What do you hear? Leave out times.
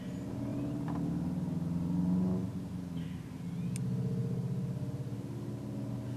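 A motor vehicle passing.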